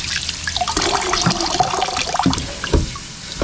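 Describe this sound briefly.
Rice being washed by hand in a metal pot of water: water sloshing and splashing as the grains are rubbed and the rinse water is tipped off.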